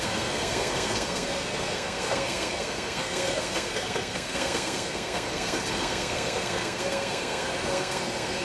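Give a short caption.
Coal cars of a freight train rolling past close by: a steady rumble of steel wheels on the rails.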